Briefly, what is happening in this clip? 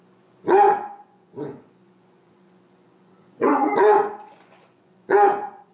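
Basset hounds play-barking: deep single barks and quick runs of three or four, with short pauses between.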